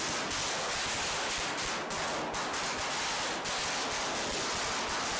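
A string of red firecrackers going off at close range: a dense, unbroken rapid-fire run of sharp bangs, very loud.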